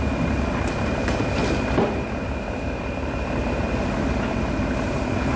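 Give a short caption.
An engine running steadily with a low rumble and a steady whine, with a few sharp knocks now and then.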